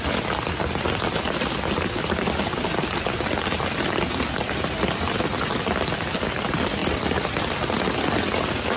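Steady rain falling on a tent, with a dense, unbroken patter of individual drops striking the fabric.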